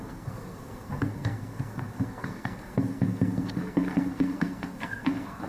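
Clear plastic toy bag being handled and opened, with scattered sharp crinkles and taps, over low voices.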